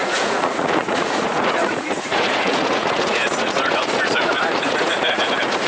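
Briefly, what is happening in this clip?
Wind blowing across the camera's microphone: a steady, loud rush.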